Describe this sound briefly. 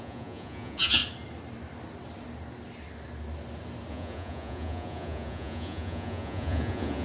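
House sparrows chirping at a nest box.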